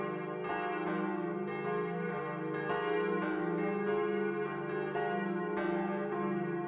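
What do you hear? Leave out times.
Church bells swinging in a timber bell frame and ringing together, recorded close up in the tower: frequent overlapping strikes over a steady, sustained hum.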